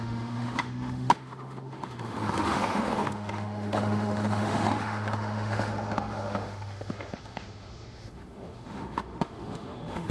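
Skateboard wheels rolling on concrete with a steady low hum and rumble, broken by sharp clacks of the board about a second in and several more near the end.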